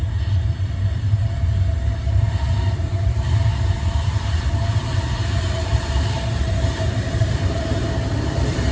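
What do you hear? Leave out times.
Electric-locomotive-hauled passenger train of double-deck carriages approaching and rolling past, its rumble growing steadily louder.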